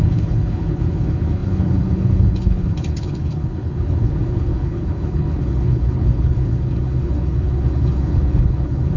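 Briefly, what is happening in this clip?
A car's engine and tyres on the road make a steady low rumble while driving.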